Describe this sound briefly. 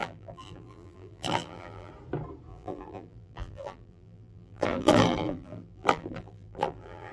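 Irregular clicks, taps and light scraping of hard plastic toy parts being handled: the large Razor Crest starship model and its loose snap-on hull panels being moved about on a tabletop.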